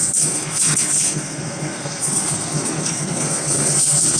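Chain link fence making machine running: a steady low hum under a fast, dense metallic clatter. The clatter drops away about a second in and picks up again near the end.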